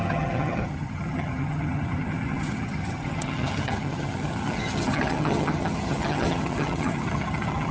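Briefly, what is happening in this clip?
Diesel engine of a JCB 3DX backhoe loader running steadily as the machine works.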